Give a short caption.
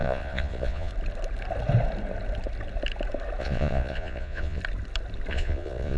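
Moving water with a steady low rumble.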